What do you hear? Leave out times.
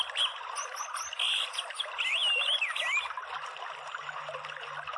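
Steady running water, like a trickling stream, with an orange-headed thrush singing over it.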